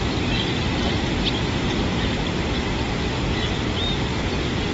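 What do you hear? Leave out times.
Birds chirping: many short, high calls repeating at irregular intervals over a steady low rush of background noise.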